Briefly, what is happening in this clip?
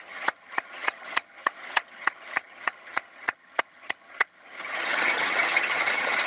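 Audience applause.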